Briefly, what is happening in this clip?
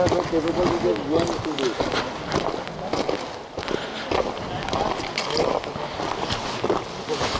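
People talking at a distance, with scattered clicks and crunches of footsteps on gravel.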